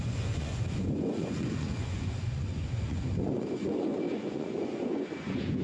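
Airbus A320's twin jet engines at takeoff thrust as the airliner accelerates down the runway: a steady loud rumble with a thin high whine over it.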